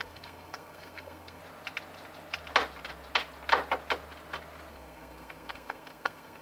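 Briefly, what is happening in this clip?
Guinea pig eating from a food bowl: scattered sharp clicks and crunches of chewing.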